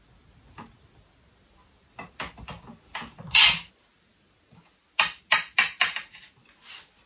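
Knife sawing through lemon bars and scraping on the glass plate beneath. There are several short strokes, the loudest about three and a half seconds in, then a quick back-and-forth run of about five strokes a little later.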